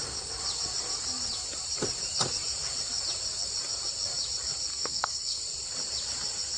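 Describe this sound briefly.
Steady, high, finely pulsing chorus of insects throughout, with faint small chirps.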